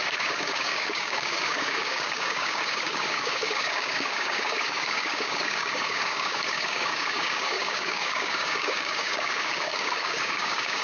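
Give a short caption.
Water pouring down a small waterfall and splashing in a steady, unbroken rush.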